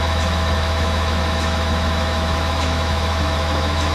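BMW 135i (E82) turbocharged straight-six idling steadily, a low hum with faint ticks a little over once a second.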